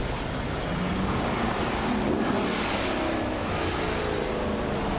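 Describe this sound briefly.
Cars driving past on a wet road.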